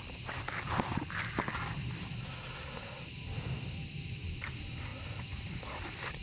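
Cicadas droning steadily in summer woodland, one unbroken high buzz, with a few light taps and rustles from a cardboard matchbox case being handled.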